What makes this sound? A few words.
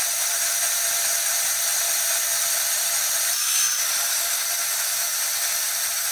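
bandsaw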